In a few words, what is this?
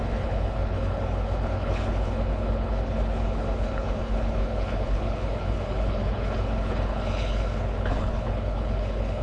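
diesel engine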